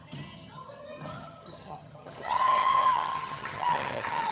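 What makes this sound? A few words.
crowd cheering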